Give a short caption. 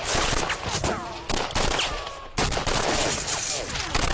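Sustained automatic rifle fire: many rapid bursts and shots overlapping in a firefight.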